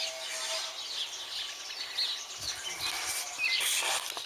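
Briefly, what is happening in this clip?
Several small songbirds chirping and calling, with many short, scattered high chirps.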